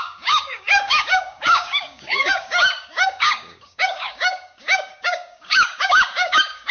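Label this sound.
dog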